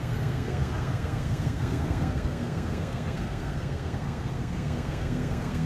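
Busy street-market ambience: a steady low hum of road traffic, with scattered voices.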